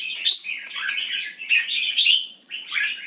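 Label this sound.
bulbul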